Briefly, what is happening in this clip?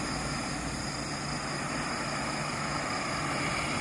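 Steady hum of road traffic from a nearby highway, an even noise with no distinct passes.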